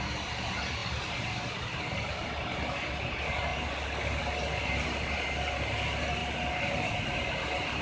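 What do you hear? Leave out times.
Fire trucks' diesel engines running at idle.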